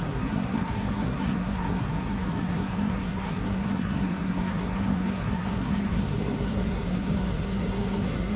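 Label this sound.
engine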